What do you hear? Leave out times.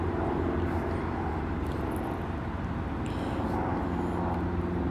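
A steady low mechanical hum with several faint steady tones layered in it, unchanging throughout.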